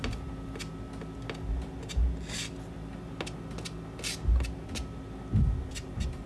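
A large Diane Townsend soft pastel stick scraping across pastel paper in short scratchy strokes, with a couple of dull knocks of the hand against the board about four and five seconds in.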